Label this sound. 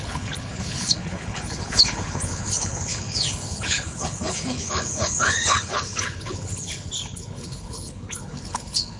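animal calls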